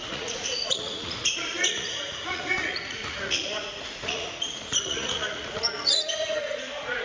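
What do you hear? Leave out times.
Basketball bouncing on a hardwood gym floor, with players calling out indistinctly, echoing in a large hall.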